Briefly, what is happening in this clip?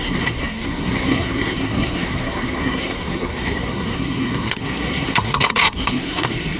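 Outboard motor driving a small flat-bottom tunnel-hull skiff, its pitch rising and falling as the throttle changes, with water slapping against the bow and a few louder splashes.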